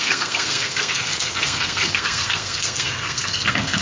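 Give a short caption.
Hot coconut-oil tempering of mustard seeds, shallots, dried red chillies and curry leaves sizzling and crackling in a small pan, a steady hiss that slowly dies down.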